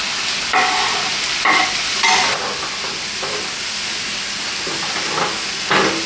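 Shrimp, chili and onion sizzling in a frying pan as shredded kohlrabi is scraped in from a cutting board and stirred with a wooden spatula. A few sharp knocks of utensils against the pan cut through the steady sizzle, about a half, one and a half and two seconds in (the loudest) and again about five and a half seconds in.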